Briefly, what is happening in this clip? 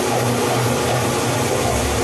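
Masisa DP1334 single-disc floor polisher running steadily with a hum, its 0.75 HP motor turning a fiber pad across wet, soapy floor tiles.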